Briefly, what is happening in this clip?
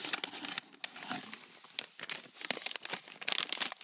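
Plastic packaging being handled, crinkling and rustling with many sharp clicks and knocks.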